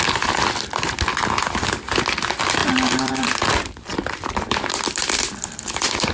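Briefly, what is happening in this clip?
Plastic mailer bag crinkling and rustling as it is snipped open with scissors and pulled apart by hand, in irregular crackles.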